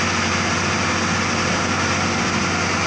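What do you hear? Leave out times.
Diesel engine of a Titan 223 asphalt paver running steadily.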